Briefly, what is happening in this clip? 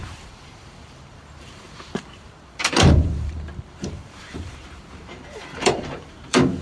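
Four loud knocks on the metal of a van's open rear door, with a short low boom after each, as a curtain wire is fitted across its window.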